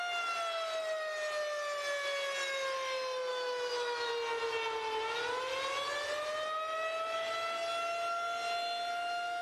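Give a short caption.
Federal Signal 2001-DC rotating electromechanical warning siren sounding the attack signal.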